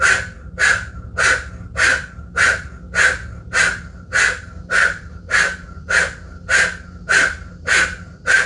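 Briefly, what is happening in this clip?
Breath of fire through an O-shaped mouth.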